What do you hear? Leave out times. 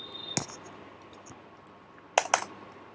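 Sparse, irregular key presses on a computer keyboard, some in quick pairs, as code is typed and edited.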